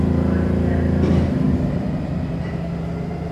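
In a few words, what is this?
subway train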